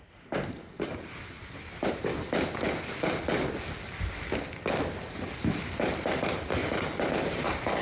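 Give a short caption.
Many fireworks going off at once.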